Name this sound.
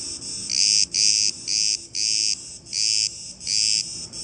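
cicada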